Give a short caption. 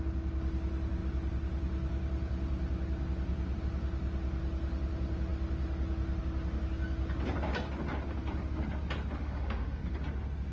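Hyundai HX140LC 14-tonne crawler excavator working its boom, arm and bucket, its diesel engine running with a steady low drone.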